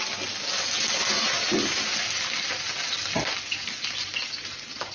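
Ginger frying in hot oil in a pan, a steady sizzle, stirred now and then; the sizzle is loudest at first and dies down towards the end, with a couple of short sharp scrapes or knocks about halfway through.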